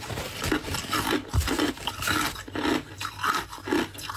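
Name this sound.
ice chewing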